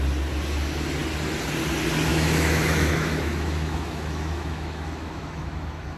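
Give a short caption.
A road vehicle's engine running close by, its low hum stepping up and down in pitch.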